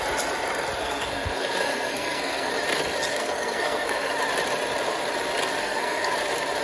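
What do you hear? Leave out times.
Heng Long 1:16 RC Challenger 2 tank driving: a steady mechanical run of its gear motors and plastic tracks, mixed with the simulated diesel engine sound of its built-in sound unit.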